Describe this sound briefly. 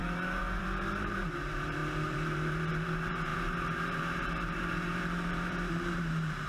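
Spec Racer Ford race car's engine pulling hard at high revs, heard from on board. Its pitch climbs steadily and breaks several times at gear changes and lifts.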